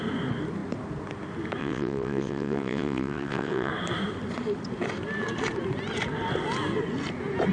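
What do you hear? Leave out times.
Indistinct shouting and chatter from several young rugby players and people on the touchline, voices overlapping without clear words, with a few sharp knocks scattered through.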